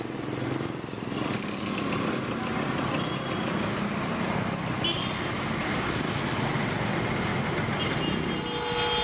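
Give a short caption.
Road traffic: motorcycles and scooters passing close by, a steady rumbling noise, with a high pulsing tone in the background.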